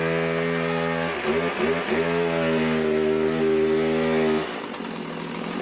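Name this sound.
chainsaw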